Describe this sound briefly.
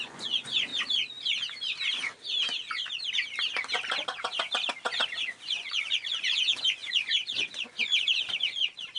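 Chicks peeping without a break: many short, high, falling peeps overlapping, with a few scattered knocks.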